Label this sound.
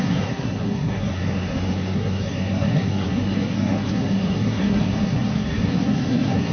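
vehicle engine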